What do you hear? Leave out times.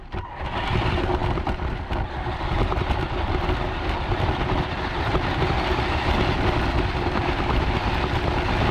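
Radio-controlled scale UTV running over dirt and grass, heard from on board. Its motor and gears give a steady whine over rough running noise, easing off briefly a few times.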